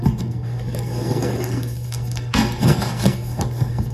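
Kitchen knife slitting the packing tape along the seam of a cardboard box: a faint scraping, then a quick run of sharp scratches and taps of the blade on the cardboard about two and a half seconds in.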